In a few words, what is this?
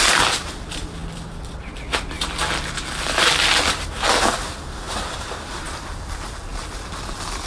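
plastic wrap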